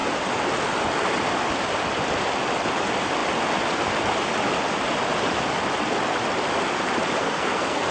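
Fast mountain stream rushing over rocks: a steady, loud rush of white water.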